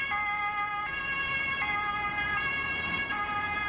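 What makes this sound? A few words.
siren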